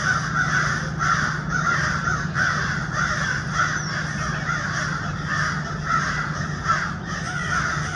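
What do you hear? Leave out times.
Animal calls repeated rapidly and without a break, over a steady low hum.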